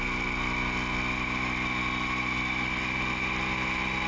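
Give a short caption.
Rotax-engined Yamaha Rhino race UTV running hard at racing speed, heard on board in the open cockpit.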